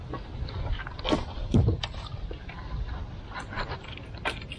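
Scattered clicks and knocks of fishing gear and the hull in a small boat, with one louder knock a little under two seconds in, over a low rumble.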